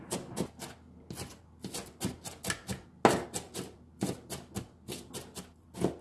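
Chef's knife chopping onion on a plastic cutting board: quick, uneven taps of the blade on the board, about three or four a second, one of them louder about halfway through. Near the end a single slower cut goes through a strip of pickled radish.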